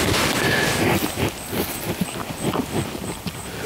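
A cow sniffing at a slice of pumpkin on the ground, faint and sparse: a few soft sounds in the first second or so, then only slight rustles.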